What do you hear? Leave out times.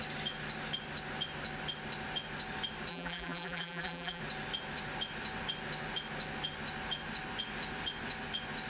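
Noto Railway diesel railcar idling steadily at a station stop, a constant low engine hum.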